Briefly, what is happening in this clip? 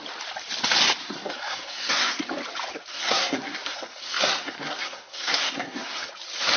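Muddy pond water being bailed out with a plastic basin.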